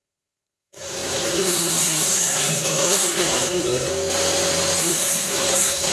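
Homemade table saw running and cutting through wood: a steady motor-and-blade whine with a slight dip in pitch as the blade takes the cut. It starts abruptly about half a second in.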